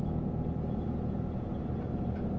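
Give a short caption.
Isuzu Erga non-step city bus (2TG-LV290Q3) under way, heard from inside the cabin: a steady drone from its four-cylinder turbo-diesel engine and drivetrain.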